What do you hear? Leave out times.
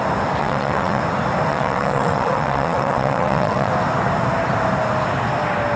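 Distant Federal Signal 2001 outdoor warning sirens sounding the Attack signal.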